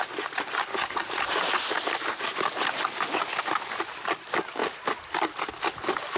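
Quick, irregular clattering and clicking of sea urchins rattling against each other and a plastic tub as it is swished through shallow seawater, with light sloshing.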